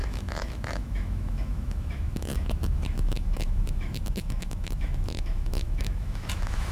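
Close-miked ASMR tapping and scratching: irregular sharp clicks, packed most densely in the middle, mixed with short scrapes.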